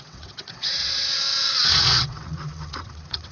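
Cordless electric screwdriver running at a steady pitch for about a second and a half, driving a screw into a plastic belt attachment, followed by a few light clicks.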